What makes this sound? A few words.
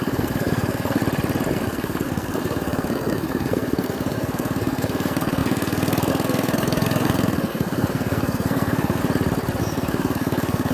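motorcycle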